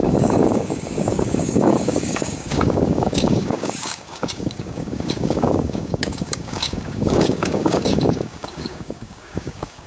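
Mountain bike riding down a forest trail: tyres rolling and the bike rattling and clicking over bumps, with wind buffeting the helmet-camera microphone in repeated swells.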